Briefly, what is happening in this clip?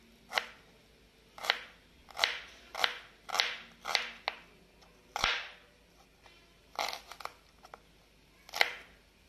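Kitchen knife chopping green chillies and onion on a plastic chopping board, the blade tapping sharply on the board in irregular strokes, sometimes in quick runs.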